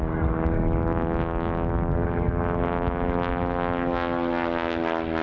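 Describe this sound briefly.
A Harvard trainer's Pratt & Whitney R-1340 radial engine and propeller in aerobatic flight, running loud, its propeller tips near supersonic speed. Its pitch sweeps down and back up several times as the aircraft manoeuvres.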